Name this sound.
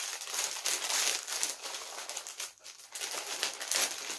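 plastic bag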